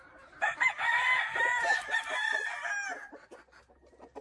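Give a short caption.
Several roosters crowing again and again, the crows often overlapping, with clucking between them.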